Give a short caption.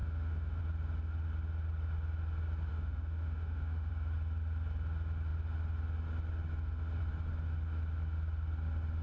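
Cessna 172N's four-cylinder Lycoming O-320 engine and propeller running as a loud, steady low drone that does not change in pitch or power.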